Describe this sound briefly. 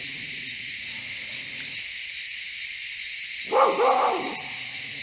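Steady chorus of cicadas.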